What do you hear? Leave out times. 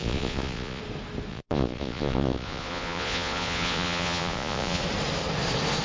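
Boeing 777 turbofan jet engines passing low overhead on landing approach: a steady roar with a high whine.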